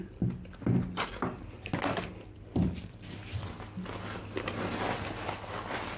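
Several light knocks and taps on a table as a pastry is set down on a paper towel, then paper towel rustling and crinkling as it is used to wipe mouth and hands.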